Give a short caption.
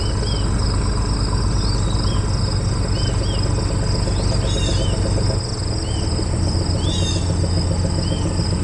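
Steady insect chorus: a continuous high, pulsing trill with short high chirps scattered through it, over a low steady rumble.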